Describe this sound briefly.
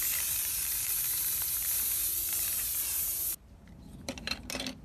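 Paint spraying in long, steady spells of hiss.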